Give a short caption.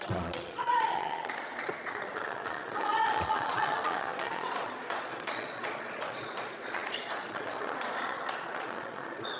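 Table tennis balls clicking on tables and rubber bats in many quick, irregular ticks over the hum of people talking in a sports hall.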